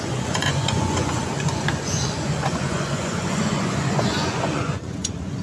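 Light metallic clicks and taps as an aluminium engine cover is fitted over the starter clutch onto a Yamaha Mio J scooter's crankcase, a few scattered knocks over a steady low background hum.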